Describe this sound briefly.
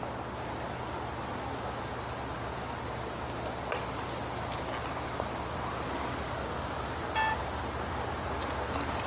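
Approaching Norfolk Southern GE AC44C6M diesel locomotive's air horn sounding for a grade crossing.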